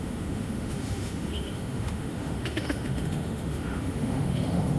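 Forest ambience: steady background noise with soft rustling, a few brief faint high chirps and clicks, and a louder burst of scratchy rustling right at the end.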